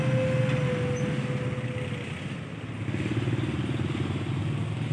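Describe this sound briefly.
Microwave oven running with a steady hum and no popping or crackling from the cavity: the arcing fault has been repaired. Motor traffic including motorcycles passes on the street.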